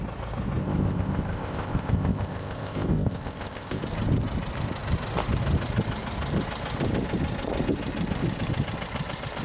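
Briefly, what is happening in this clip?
Nissan Figaro's 1.0-litre turbocharged four-cylinder engine idling steadily, mixed with wind buffeting the microphone.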